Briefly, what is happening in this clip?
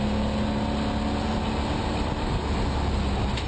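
Race car engine running hard, heard from inside the cockpit.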